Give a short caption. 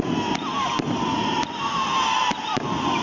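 Primed Pyrotechnics Furious Angels firework cake firing shot after shot. Each shot rises with a screaming whistle, and the whistles overlap into a continuous, slightly falling shriek.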